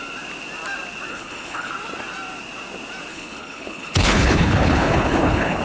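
A single loud sniper rifle shot about three and a half seconds in, with an echoing tail that dies away over a second or two. Before it there is a steady high tone with short faint calls.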